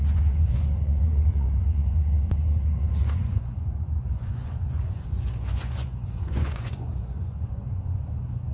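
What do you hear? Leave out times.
Steady low rumble of wind on the microphone in an open field.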